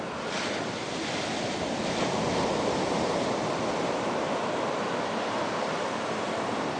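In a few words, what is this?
ocean surf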